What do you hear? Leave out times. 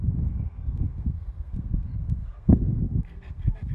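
A pug panting hard, breath after breath in uneven bursts, over a steady low rumble.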